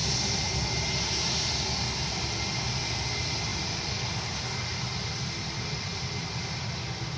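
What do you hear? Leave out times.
A twin-engine jet airliner's engines running as it moves along the runway.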